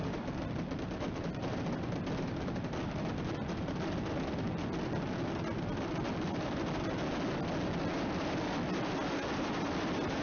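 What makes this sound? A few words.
firecrackers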